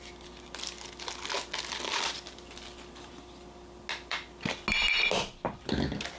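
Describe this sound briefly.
Hands unwrapping and opening a Funko Soda collectible can: plastic wrapping crinkling.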